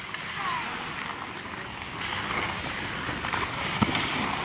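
Ice hockey play in an indoor rink: a steady hiss of skates on the ice and arena ambience, with a few sharp clacks of sticks or puck, the loudest about four seconds in.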